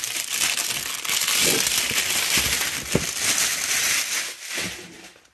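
Thick plastic wrap crinkling and crackling as it is pulled off a cardboard display box by hand, dying away about four and a half seconds in.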